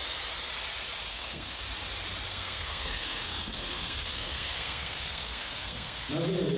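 Air hissing steadily from a gravity-feed paint spray gun laying clear coat onto a car's body panels, with three very brief dips.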